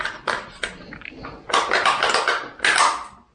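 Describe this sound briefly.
Hand work on drywall, tools and materials being handled: irregular clusters of scraping, clicks and knocks with short pauses between them.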